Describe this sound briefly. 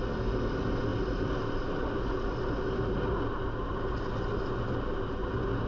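Four-stroke single-cylinder dirt bike engine running steadily as the bike is ridden along a trail.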